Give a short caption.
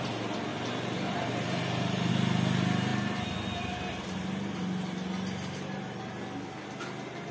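Busy background ambience: indistinct voices over a low rumble.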